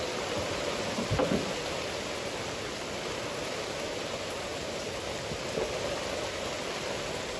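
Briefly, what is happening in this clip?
Heavy thunderstorm rain falling steadily, with a few short sharp cracks over it.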